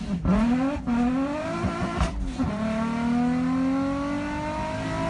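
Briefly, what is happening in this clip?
Nissan 350Z's VQ35 V6 under full throttle, heard from inside the cabin, revving out through the gears.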